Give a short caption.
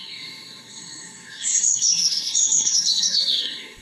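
Small songbirds chirping and twittering in short, scattered phrases, with a few sharp clicks in between.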